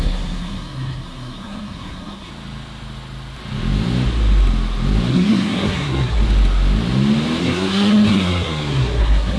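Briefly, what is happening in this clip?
Honda Civic Type R FL5's K20C turbocharged four-cylinder through its stock exhaust with the exhaust valve held open, parked.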